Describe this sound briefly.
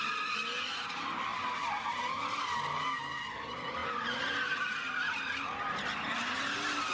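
Car tyres squealing continuously as cars spin donuts, the squeal wavering up and down in pitch, with the engines revving underneath.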